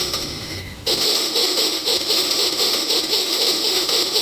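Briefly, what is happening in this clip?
Battery-powered Rail King toy trains running on plastic track: small motors and gears whirring with fast, rapid clicking.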